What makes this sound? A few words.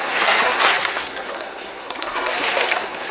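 boat bow wave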